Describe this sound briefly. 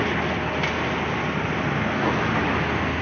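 Excavator engine running steadily during building demolition.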